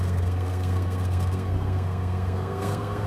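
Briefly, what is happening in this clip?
Tiller-steered outboard motor on a small aluminium dinghy running steadily under way, a constant low hum.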